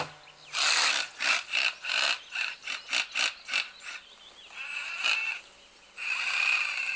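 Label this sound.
power tool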